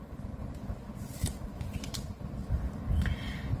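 Tarot cards being handled as the next card is drawn: a few short, soft card rustles and slides, mostly between one and two and a half seconds in.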